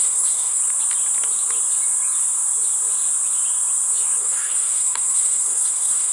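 Steady, high-pitched drone of insects calling without a break, with a couple of faint clicks.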